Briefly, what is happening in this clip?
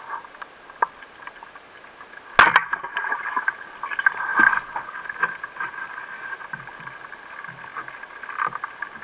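Mares Viper Pro 110 speargun firing underwater.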